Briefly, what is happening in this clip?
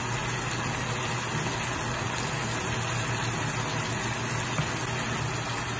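Diced chicken simmering in oil and juices in a frying pan: a steady sizzling, bubbling hiss.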